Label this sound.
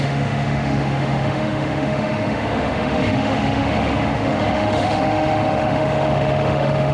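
engine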